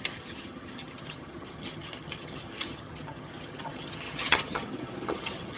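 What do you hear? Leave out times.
Scattered clicks and metallic knocks of hand tools and parts being handled in a truck's engine bay.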